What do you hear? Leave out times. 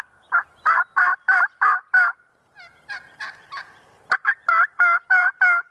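Wild turkeys calling.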